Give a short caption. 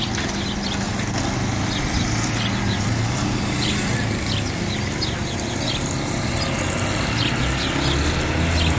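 Street traffic.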